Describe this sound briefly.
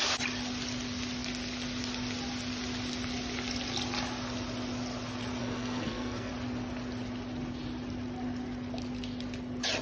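Prawns, carrots, peas and onion frying in oil in a pan, sizzling steadily while a spatula stirs them, with occasional scrapes and taps on the pan.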